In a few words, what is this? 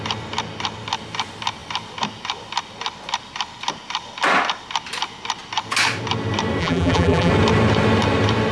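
ticking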